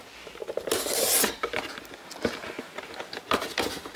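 Cardboard product box handled on a tabletop: the outer sleeve slid back over the box with a scraping rustle about a second in, then a few light knocks and taps as it is set down.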